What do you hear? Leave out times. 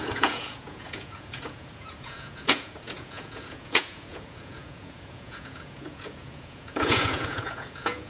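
Kick-starting a classic Cub-style step-through motorcycle.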